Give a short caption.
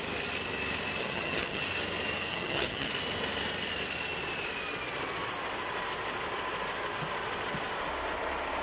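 Freshly rebuilt Caterpillar 3408 V8 diesel engine running on its first run after the rebuild.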